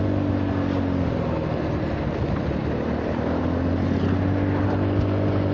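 Honda Forza 300 scooter's single-cylinder engine running at cruising speed through an aftermarket exhaust with a silencer insert fitted, over steady wind and road rush. The engine note eases about one and a half seconds in and picks up again a second later.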